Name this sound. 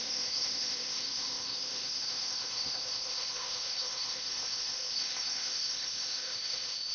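CNC router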